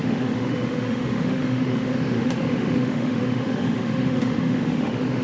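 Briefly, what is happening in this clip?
Steady low hum of a commercial kitchen's ventilation fan, with a few faint clicks from metal tongs.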